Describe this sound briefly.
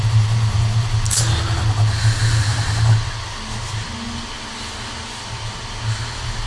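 Pencil shading on sketchbook paper.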